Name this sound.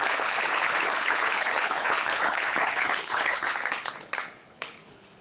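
applause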